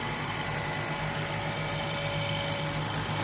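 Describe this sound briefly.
Dump truck's diesel engine running steadily to power the hydraulic hoist as the bed tips up to full height, with a thin steady whine over the engine. The load of soil slides off the raised bed.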